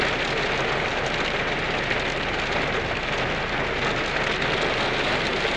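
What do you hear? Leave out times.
Heavy rain pouring steadily onto rocky ground and scrub in a downpour.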